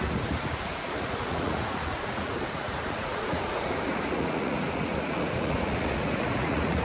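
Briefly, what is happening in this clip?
Fast mountain river rushing over rocks in rapids: a steady, unbroken rush of whitewater.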